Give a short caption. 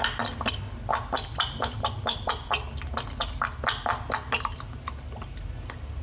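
Fish sauce spurting from a bottle's narrow dispensing cap and splashing into a bowl of sugar and seasonings.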